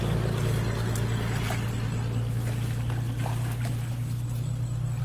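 A steady, low engine drone runs throughout, with light splashing and trickling of water.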